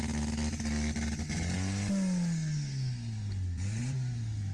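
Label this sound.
buggy engine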